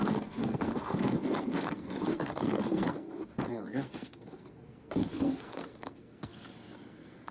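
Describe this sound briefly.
Cardboard shipping case being opened and the card boxes inside pulled out and handled: a run of scraping, rustling and knocking of cardboard on cardboard and on the table.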